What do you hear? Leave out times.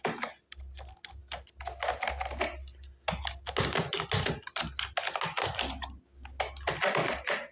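Typing on a computer keyboard: quick runs of keystrokes separated by brief pauses.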